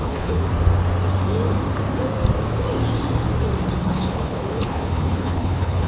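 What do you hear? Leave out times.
Small birds singing and calling, with short high chirps and a quickly repeated trill, over a steady low hum.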